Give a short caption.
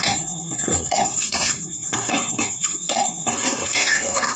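Metal ladle stirring thick chickpea curry in an opened pressure cooker, with irregular clinks and scrapes of metal on the pot.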